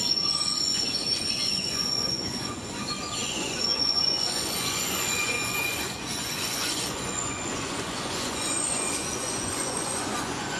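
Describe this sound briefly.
Narrow-gauge tourist train running under a steady rumble.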